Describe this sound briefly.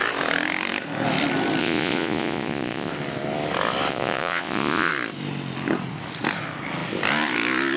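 Motocross dirt bike engine running on a dirt track, revving up and down repeatedly as the throttle opens and closes through the ride.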